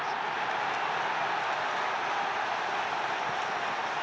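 Stadium crowd cheering a home goal just scored, a loud, steady wall of noise.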